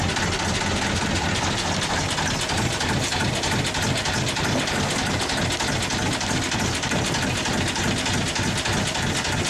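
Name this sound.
boat engine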